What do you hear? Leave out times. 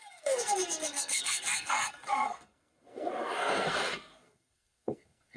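Ryobi table saw running while a crosscut sled carries a 2x4 through the blade, a steady sawing noise with a thin high whine.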